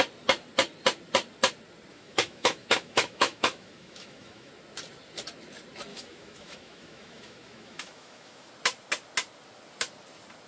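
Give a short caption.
Sharp knocks of a hand tool striking wood, in quick runs.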